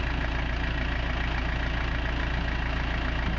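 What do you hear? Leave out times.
Telescopic handler's diesel engine running steadily at idle.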